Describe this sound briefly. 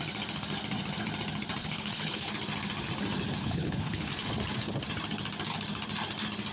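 Concrete mixer pump's engine running steadily, with irregular knocks and clanks over the hum.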